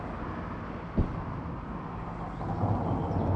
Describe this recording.
At the "Pförtnerhäuschen", Beelitz Heilstätten, former janitor's lodge, now an inn with very tasty asparagus dishes, as is the regional prime specialty.